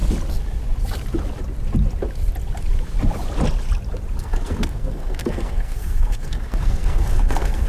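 Wind rumbling on the microphone over water lapping against a bass boat's hull, with scattered short knocks.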